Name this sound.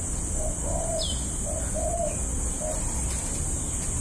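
dove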